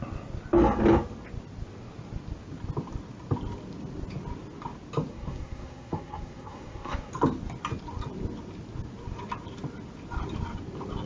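Kitchen handling sounds: light clinks and taps of utensils against a bowl and dishes, with one louder clunk about half a second in.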